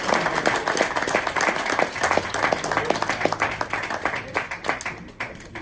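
An audience applauding, many hands clapping at once, dying away about five and a half seconds in.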